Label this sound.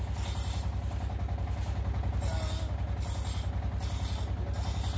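hand saw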